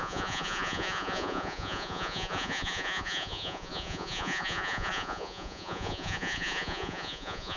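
Cleaver chopping pork belly on a wooden chopping board: a run of sharp knocks as the blade strikes the board. Birds call repeatedly in the background.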